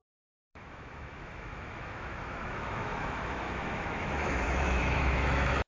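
City street traffic, with cars driving past, starting about half a second in and swelling steadily. Near the end a city bus passes close by, and its low engine rumble is the loudest part.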